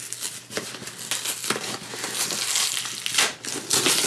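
Brown packing tape being peeled and torn off the top of a cardboard shipping box, the loose strip crinkling as it comes away. The peeling grows louder in the second half and stops abruptly near the end.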